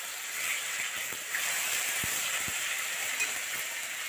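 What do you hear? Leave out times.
Ginger and green chilli paste sizzling loudly in hot oil in a metal kadai, a steady hiss, with a few sharp clicks from the metal spatula tapping and scraping the pan as it is stirred.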